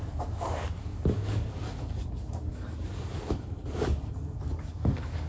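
Sneakers being put on and laced: soft rustling of laces and fabric, with two sharper knocks as a shoe is set down on a hardwood floor, about a second in and near the end, over a low room hum.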